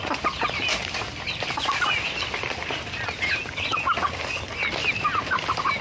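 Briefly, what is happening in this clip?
A flock of chickens, hens and roosters, clucking and chattering without pause as they forage, with many overlapping short calls and scattered short knocks.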